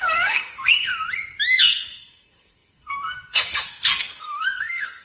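Rose-ringed parakeet vocalizing in quick runs of short whistled notes that glide up and down, with a brief pause about halfway through.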